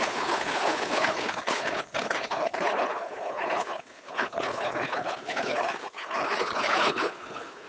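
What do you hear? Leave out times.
Handheld torch flame hissing steadily as it is played over a freshly brushed epoxy coat, torching it to level the runs and get the bubbles out.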